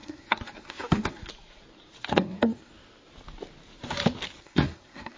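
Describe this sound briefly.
Logs being handled and set down on the forest floor: scattered knocks of wood on wood.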